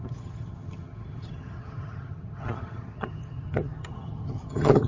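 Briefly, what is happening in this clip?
Handling noise: a few light knocks.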